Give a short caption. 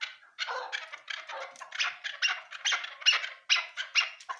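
Chukar partridge calling.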